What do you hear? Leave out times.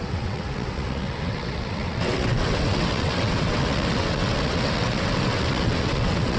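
Düden waterfall: river water rushing over a cliff edge in a steady, loud rush.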